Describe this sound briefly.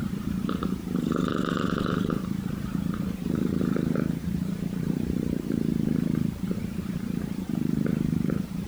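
British Shorthair kitten purring while kneading a fleece blanket.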